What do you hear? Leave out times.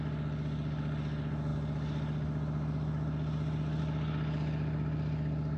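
The 612 hp V10 biturbo Mercedes diesel engine of an ACO 460 articulated tractor running steadily under load while towing an implement. It is a low, constant-pitch drone with no revving, and it grows gradually louder as the tractor approaches.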